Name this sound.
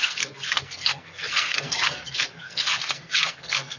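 rattle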